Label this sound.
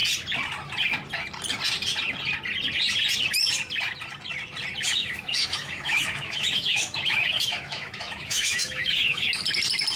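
lovebird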